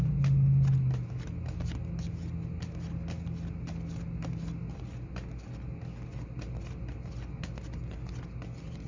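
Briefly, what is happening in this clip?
Paper trading cards being flipped one by one off a hand-held stack, their edges sliding and clicking against each other at an irregular pace. A low hum sits underneath.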